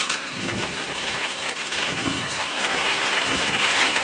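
Rally car at speed on a loose gravel road, heard from inside the cabin: the engine running under load while loose stones rattle and ping against the car's underside in a steady spray of small clicks.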